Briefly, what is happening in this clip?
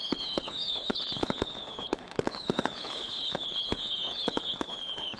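Fireworks show: cakes firing a dense run of bangs and crackle, with many short falling whistles overlapping one another.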